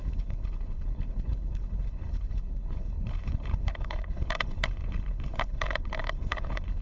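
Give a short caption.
Car driving on an unpaved dirt road, heard from inside the cabin: a steady low rumble of tyres and engine.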